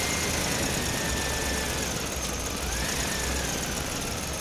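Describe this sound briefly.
Small electric motors and gearing of a radio-controlled dump truck whining as the tipper bed lowers and the truck drives off. The pitch rises and falls with the throttle, with a brief sharp rev.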